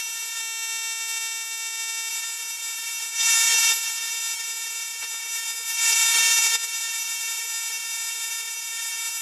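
Two short bursts of hissing compressed air from a homemade glass bead blaster, an air blow gun drawing media from a plastic bottle, fired at a small bronze casting, one about three seconds in and one about five and a half seconds in. A steady whining hum continues underneath.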